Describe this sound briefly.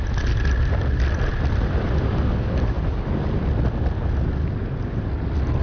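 Wind buffeting the microphone on a bicycle riding fast along a dirt trail, with tyre rumble and frequent knocks and rattles of the bike over bumps.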